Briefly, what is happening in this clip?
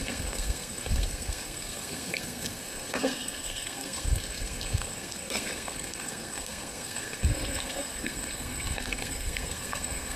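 Steady high insect whine under a rural ambience.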